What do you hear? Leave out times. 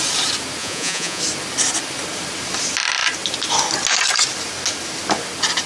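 Thick felt-tip marker rubbing and squeaking across paper in repeated strokes as printed lines are crossed out and a word is written by hand.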